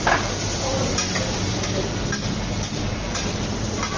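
Seafood sizzling on a steel flat-top griddle, with metal spatulas scraping and clicking against the plate every half second or so.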